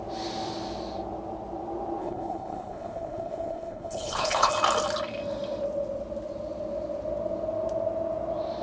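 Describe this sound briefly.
A steady, slightly wavering low drone holds throughout.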